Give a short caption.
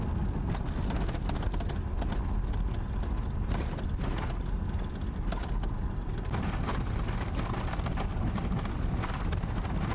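Camper van driving over a rough, stony dirt track, heard from inside the cab: a steady rumble of engine and tyres with constant fine rattling and knocking as the body jolts over the rocks.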